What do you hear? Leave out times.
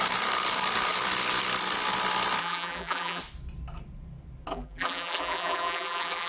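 SfunPro 16V cordless impact driver hammering a large screw into a hardwood log. It runs in three long stretches, with two brief pauses.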